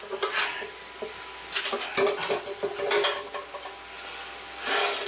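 Steel axle rod clanking and scraping against the steel wheel bracket of an air compressor tank: about four separate metallic clatters with a short ring.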